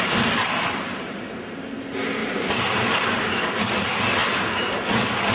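High-speed wire mesh welding machine running: a loud, continuous mechanical clatter with a repeating beat as its welding heads cycle. It drops briefly quieter about a second in, then comes back to full level.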